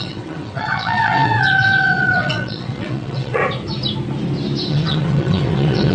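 A rooster crowing once, a drawn-out crow of about two seconds that falls slightly in pitch at the end, with small birds chirping around it. A single light knock follows about a second after the crow.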